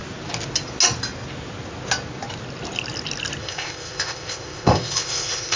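Metal spoon stirring and scraping wheat flour and jaggery syrup into a batter in a stainless-steel bowl, with scattered clinks of spoon against steel, the loudest about four and a half seconds in. Midway there is a faint trickle of jaggery syrup being poured through a mesh strainer into the bowl.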